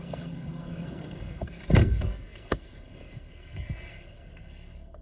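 A car door shutting with a heavy thud about one and a half seconds in, followed by a sharp click, over a steady low hum.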